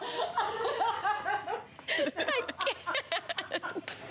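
A woman laughing hard and uncontrollably, in short repeated bursts of giggling.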